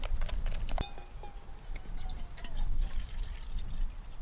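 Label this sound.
cooking pot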